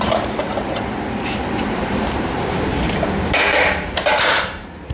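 Mustard seeds sizzling in hot oil in a stainless steel kadai for a tempering, with scattered small pops. Two louder noisy bursts come about three and a half seconds in, and then the sound falls away near the end.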